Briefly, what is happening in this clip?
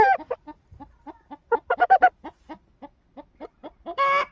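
Roosting domestic hens clucking in a run of soft notes.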